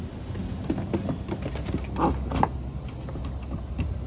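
Scattered light taps and clicks of a dachshund puppy's paws and claws on wooden deck boards as it scrambles around a Bernese mountain dog, with a couple of short squeaky puppy noises about halfway through.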